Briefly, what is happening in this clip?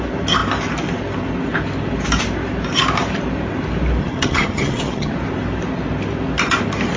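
Metal utensil stirring stew vegetables in a steel cooking pot. A fast run of clinks against the pot.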